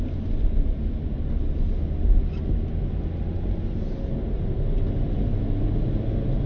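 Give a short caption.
Car engine and road noise heard from inside the cabin as the car pulls away from a stop and gathers speed. It is a steady low rumble with engine tones that change pitch several times.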